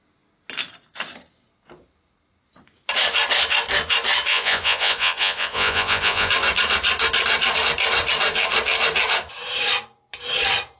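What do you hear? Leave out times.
Hand file rasping on the cast metal body of an old hand drill.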